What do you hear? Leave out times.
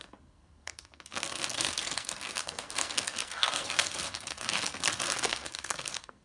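Clear plastic bags around model-kit runners crinkling as the bags are lifted out of the box and handled.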